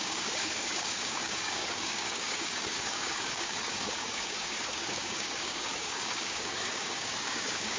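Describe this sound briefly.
Water from a pond filter's return pipe splashing steadily into the pond, a continuous trickling rush of water.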